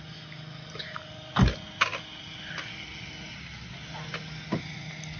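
A car door slamming shut about one and a half seconds in, followed by a lighter second knock, with a few small clicks and a low steady hum underneath.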